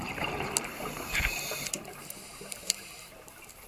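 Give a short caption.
Scuba regulator exhaust bubbles recorded underwater.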